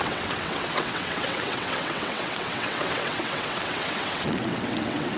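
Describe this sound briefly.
Steady rain falling.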